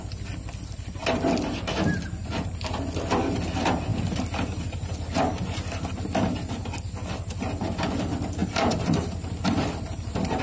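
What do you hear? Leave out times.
White rats scuffling and tearing at a rat carcass: irregular clicks, rustles and chewing sounds, with a steady faint high whine underneath.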